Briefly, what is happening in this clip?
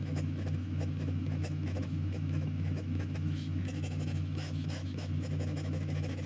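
WingSung 601A fountain pen nib scratching across notebook paper in quick, irregular strokes, a pace that tests whether its feed keeps up with the ink flow. A steady low hum runs underneath.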